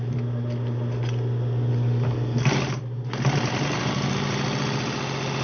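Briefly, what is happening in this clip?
Consew 206RB walking-foot industrial sewing machine stitching a test seam to check the top thread tension, with its motor humming steadily throughout.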